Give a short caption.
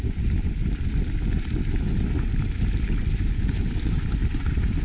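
Wind buffeting the microphone of a mountain-bike camera on a downhill run: a steady low rumble.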